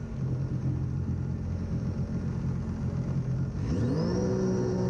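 Supercharged three-cylinder engine of a Sea-Doo RXP-X 300 jet ski running steadily at speed, then revving up about four seconds in, its pitch climbing quickly and settling higher. A thin high supercharger whine rises along with it.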